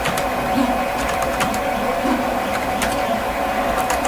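Computer keyboard keys clicking as a short line of code is typed: scattered single keystrokes, some in quick pairs, over a faint steady electrical hum.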